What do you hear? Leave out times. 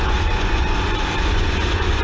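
Rental go-kart's single-cylinder Honda four-stroke engine running under load, heard onboard.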